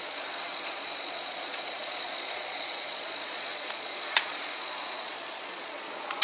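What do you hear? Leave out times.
Small clear acrylic blocks clicking and tapping against each other and the table as they are handled, six or so sharp clicks spread through, over a steady machine-room hiss with a faint high whine.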